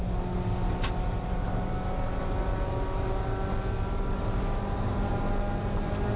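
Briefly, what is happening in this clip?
1994 Mazda Miata's 1.8-litre four-cylinder engine pulling hard on track, its revs climbing steadily and falling briefly at each gear change before climbing again. A constant heavy rumble of wind and road noise lies underneath.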